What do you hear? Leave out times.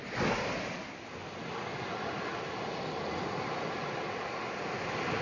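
Small waves breaking at the shore and washing up the sand.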